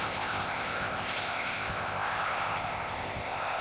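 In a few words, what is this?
jet engine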